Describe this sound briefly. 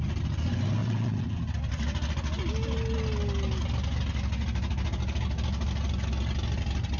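Car engines idling with a steady deep rumble.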